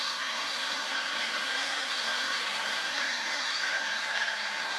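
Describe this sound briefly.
Hydraulic pump of a radio-controlled Liebherr 960 scale excavator whining steadily as it digs and lifts a bucket of soil.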